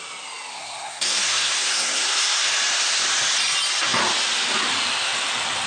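A DeWalt abrasive chop saw's motor winding down with a falling whine. About half a second in, an angle grinder with a diamond wheel cuts in, grinding a score line into steel flat bar with a steady, loud hiss.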